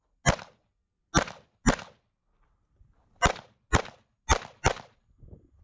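Seven gunshots from a red-dot braced pistol in a Flux brace chassis, fired in quick strings: one shot, then a pair, then four about half a second apart.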